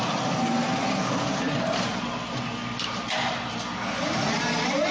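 Magaziner EK1500 very narrow aisle turret truck running: a steady low electric hum with two sharp clicks about three seconds in, then its electric motor whine rising in pitch near the end and levelling off.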